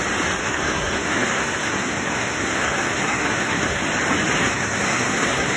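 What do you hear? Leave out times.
Floodwater in a swollen, muddy river rushing past in a flash flood: a steady, loud wash of turbulent water with no breaks.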